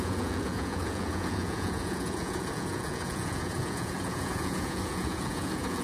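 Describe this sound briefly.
Kubota DC-93 combine harvester's diesel engine running steadily under load as the header cuts and threshes standing rice, a continuous low hum with a dense mechanical clatter over it.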